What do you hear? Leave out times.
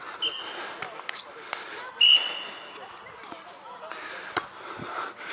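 Referee's whistle.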